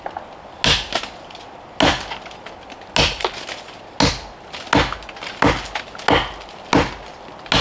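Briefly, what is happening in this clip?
Axe chopping into a standing tree trunk.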